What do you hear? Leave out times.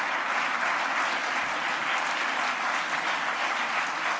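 A large audience applauding: dense, steady clapping that keeps up without a break.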